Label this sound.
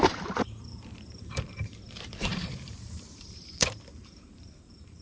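insect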